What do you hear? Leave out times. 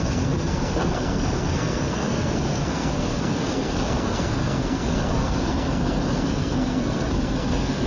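Motorboat engines running steadily under a rush of water, with wind buffeting the microphone.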